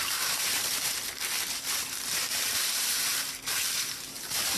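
Tissue paper and thin plastic bags crinkling and rustling as they are unwrapped and smoothed flat by hand, with a few sharper crackles. It is loudest about halfway through.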